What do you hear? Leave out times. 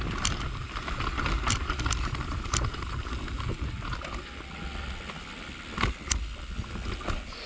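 Mountain bike riding down a rough grassy trail: wind buffeting the microphone, tyres rumbling over the ground and the bike rattling, with sharp knocks over bumps.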